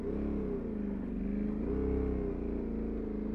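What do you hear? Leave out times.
Yamaha Ténéré 700's parallel-twin engine running under the rider.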